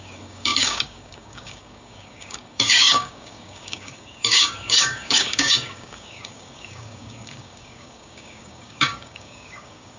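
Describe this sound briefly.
Water spinach stir-frying in a pan: a cooking utensil clanks and scrapes against the pan in short bursts of stirring, with a faint sizzle between them.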